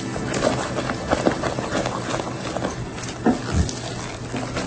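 Silicone spatula beating thick brigadeiro mass around a nonstick frying pan: irregular soft slaps, scrapes and knocks, with a couple of louder knocks about three and a half seconds in. The mass is being worked off the heat to cool it and give it shine.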